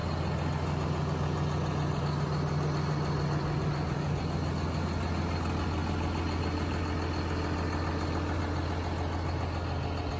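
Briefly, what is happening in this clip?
John Deere 7530 tractor's six-cylinder diesel engine idling steadily.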